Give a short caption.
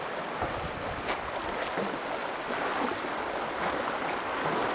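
Whitewater rapid rushing steadily, a continuous hiss of churning creek water around a surfing kayak.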